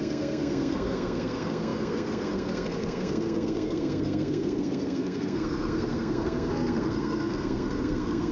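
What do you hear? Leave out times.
Simulated engine sound for a Traxxas TRX-4 Defender scale RC crawler, running steadily with small rises and falls in pitch.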